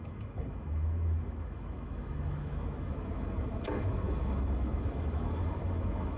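A low, steady background rumble with a single sharp knock about four seconds in.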